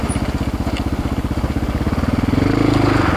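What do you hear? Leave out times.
Motorcycle engine running on a rough dirt trail, its revs rising and falling again and again.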